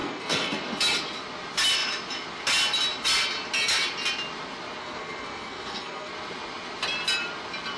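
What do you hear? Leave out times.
Industrial pipe-coating line machinery running with a loud steady din and irregular metallic clanks and bangs. The clanks come in clusters.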